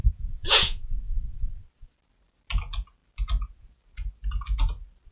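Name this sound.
computer clicks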